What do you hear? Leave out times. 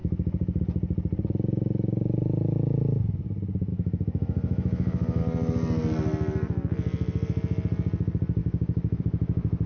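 Suzuki GSX-S150's single-cylinder engine idling with a steady, even firing beat.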